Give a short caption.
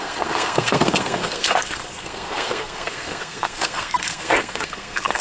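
A person climbing out of an inflatable packraft at the shore: irregular knocks, scrapes and rustles from the boat's fabric hull and paddle.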